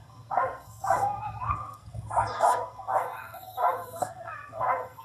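A pinscher's short, high whimpering yelps, repeated steadily about twice a second.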